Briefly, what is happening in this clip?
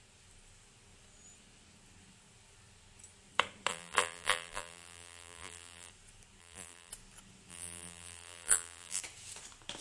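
A few sharp clicks and taps from the spice container being handled while chaat masala is sprinkled over the chaat.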